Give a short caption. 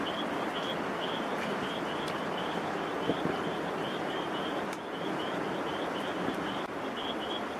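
Night ambience.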